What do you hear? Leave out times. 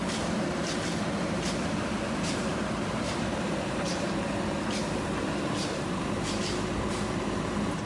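JCB 3DX backhoe loader's diesel engine running steadily under hydraulic work.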